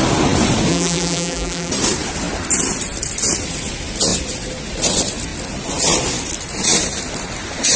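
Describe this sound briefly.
Sea surf washing onto a pebble beach.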